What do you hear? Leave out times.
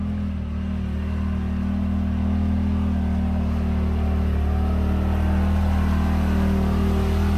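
Yamaha Wolverine RMAX 1000 side-by-side's engine pulling steadily as it climbs a steep rut on slick mud, drawing closer and growing louder.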